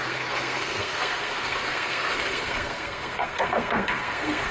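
Steady low hiss, with a quick run of about five sharp metallic clicks a little past halfway through as an adjustable wrench is worked on a bolt at the top of a wooden post.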